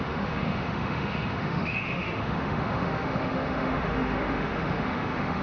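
Steady low rumble of a diesel-electric locomotive approaching along the tracks, mixed with city traffic noise, with two brief high tones about 1 and 1.5 seconds in.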